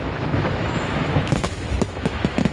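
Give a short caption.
Aerial fireworks display: shells bursting one after another in a dense, continuous barrage of booms and sharp cracks, with a low rumble underneath.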